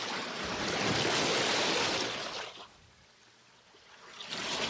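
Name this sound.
ocean waves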